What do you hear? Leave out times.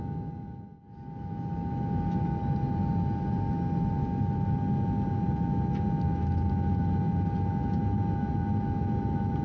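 Airliner cabin noise heard from a window seat: a steady low rumble with a steady high hum from the engines.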